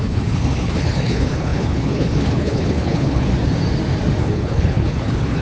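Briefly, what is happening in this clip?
Steady road traffic noise: the continuous rumble of cars and motorcycles passing on a busy road, with no single event standing out.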